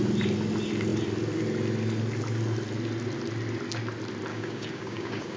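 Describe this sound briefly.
Pomfret curry gravy boiling in a wok, with small pops of bursting bubbles over a steady low hum.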